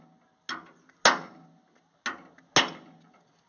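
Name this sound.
metal striking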